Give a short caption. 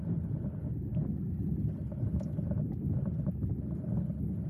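A motorboat's engine running steadily under way, a low continuous rumble with water washing along the hull.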